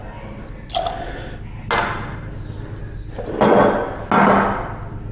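Glass bottles and a bar jigger being handled and set down on a stone countertop: a few sharp knocks and clinks, a light click about two seconds in, then two louder knocks close together in the second half.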